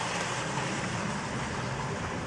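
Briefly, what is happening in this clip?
Garden-scale model freight train rolling along its track with a steady rattle of wheels on rail.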